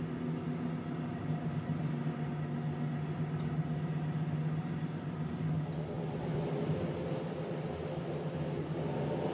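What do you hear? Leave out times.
Steady running noise of a block-braked Halberstädter compartment coach heard from inside the compartment: a continuous rumble of wheels on rail with a low hum.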